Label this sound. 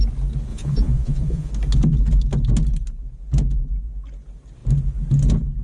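boat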